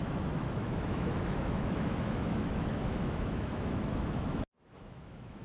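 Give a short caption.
Steady, loud rushing outdoor noise with no clear pitch.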